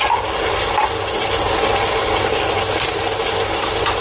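Onion, garlic and tomato frying in a pan with a steady sizzle, broken by a few light knocks.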